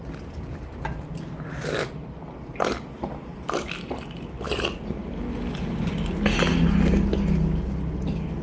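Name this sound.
spoon and bowl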